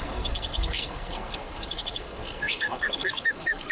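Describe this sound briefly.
Reed-bed and wetland birds singing in a recreated soundscape: many small high chirps over a thin, steady high trill.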